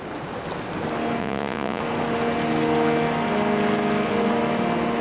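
Rushing of sea and wind fading in and growing louder, joined about a second in by a low steady humming drone of several held tones.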